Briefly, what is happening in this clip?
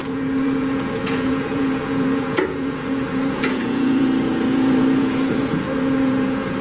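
Daewoo Puma 15 CNC slant-bed lathe running, its spindle drive giving a steady hum that throbs in a regular rhythm. Occasional sharp clicks and two brief high hisses sound over it.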